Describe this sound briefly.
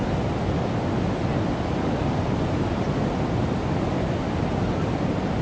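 Water gushing from a dam's open sluice gates and churning over the weir into the river: a loud, steady rush with no letup.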